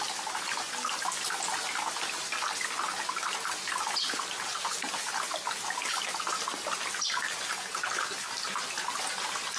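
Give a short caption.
Rain falling and dripping on leaves. A few bird calls sound over it.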